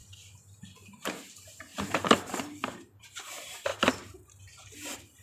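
Plastic and metal clicks and knocks from a baby stroller's frame joints and latches being handled. They come as a handful of separate sharp taps, the loudest cluster about two seconds in.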